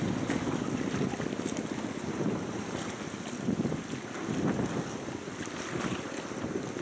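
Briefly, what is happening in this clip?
Scrap-handling machinery working at a quay, heard with wind on the microphone: a steady low engine hum with scattered knocks of scrap metal.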